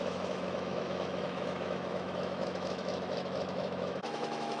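1955 Hiller helicopter's piston engine idling steadily on the ground with the rotor turning. About four seconds in the sound switches abruptly to a different, steady engine sound with higher pitch lines.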